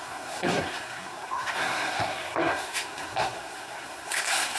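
Kitchen clatter: three separate knocks of utensils against pots and dishes, then a quick run of light clicks near the end.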